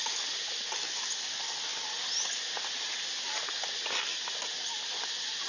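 Long-tailed macaques moving on dry leaf litter: scattered crackles and rustles of leaves and twigs, the sharpest a little after three and a half seconds in, over a steady high hiss of insects.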